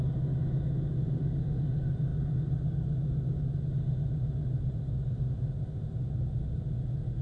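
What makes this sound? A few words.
engine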